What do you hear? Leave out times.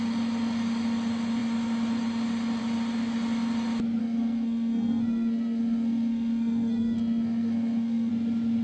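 A small machine's motor running with a steady, loud hum.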